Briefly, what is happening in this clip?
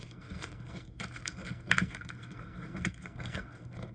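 Paper banknotes being rolled up together by hand and fed into the neck of a glass bottle: faint rustling and crinkling with scattered small scrapes and taps, over a faint steady hum.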